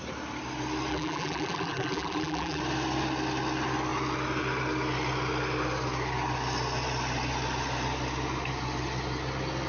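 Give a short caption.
Diesel engine of a Komatsu PC75UU mini excavator running steadily as the machine digs.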